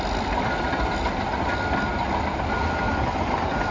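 Reversing alarm of heavy snow-clearing equipment, one steady beep about once a second with each beep lasting about half a second, over a constant low rumble of machinery.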